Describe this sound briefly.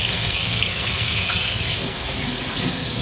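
Kitchen mixer tap running into a stainless steel sink while hands are washed under the stream.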